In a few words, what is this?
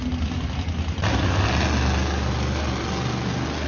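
monster truck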